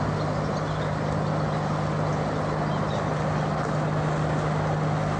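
Engine of a river passenger boat running steadily, a low, even hum that holds through the whole stretch.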